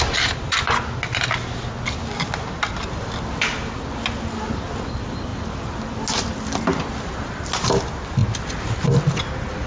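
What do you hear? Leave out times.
Irregular metallic clicks and taps, about a dozen scattered through.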